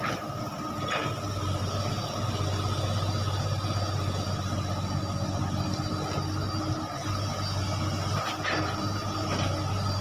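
Komatsu long-reach excavator running steadily while it works its boom and bucket in mud, with a steady higher tone over the engine hum. A few sharp knocks come through, two near the start and two near the end.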